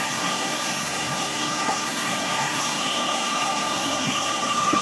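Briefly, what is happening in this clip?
Small DC gearmotor of a cycloid drawing machine running steadily with a high whine as it turns the plastic gears and linkage arms.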